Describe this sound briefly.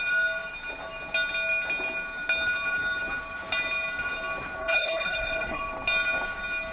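Steam locomotive rolling slowly past with a low rumble.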